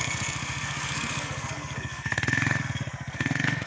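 A small engine running steadily close by, its even firing pulses heard throughout, with two short louder bursts over it in the second half.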